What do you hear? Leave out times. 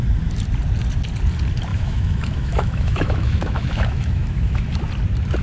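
Wind rumbling on the microphone.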